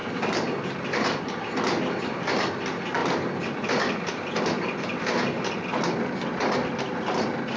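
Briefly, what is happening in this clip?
A machine for air-filter media, with a reciprocating blade, running steadily.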